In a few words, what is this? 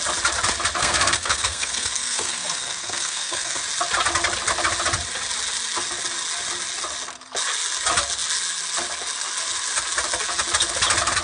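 engine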